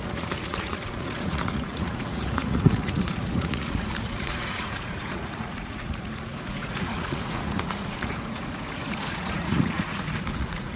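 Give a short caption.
Gas-turbine jetfoil Rainbow Jet running foilborne at speed, heard as a steady rush with a faint steady high tone. Gusts of wind buffet the microphone.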